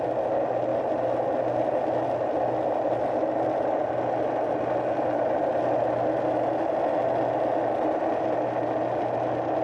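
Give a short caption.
Countertop blender with a glass jar running steadily on frozen banana chunks with no liquid added, blending them into a thick cream.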